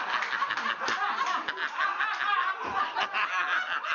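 Men laughing hard in overlapping, ragged bursts.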